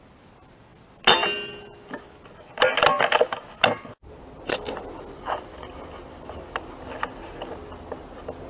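A single air rifle shot about a second in: a sharp crack with a brief ringing tail. It is followed by a quick flurry of clicks and knocks and a few fainter ticks.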